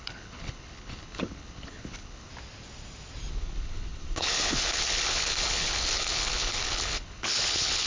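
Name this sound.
frying food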